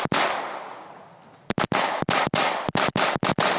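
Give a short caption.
Rapid gunfire.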